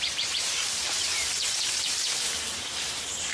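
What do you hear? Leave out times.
Mountain forest ambience.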